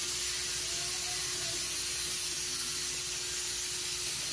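Shop vacuum running steadily with a hiss, its hose drawing air inside an open rear differential housing to clean it out before the gears are welded.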